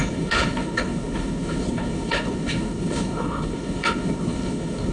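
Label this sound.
cat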